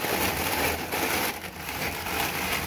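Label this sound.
plastic bag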